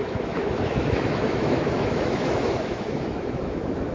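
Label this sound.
ocean waves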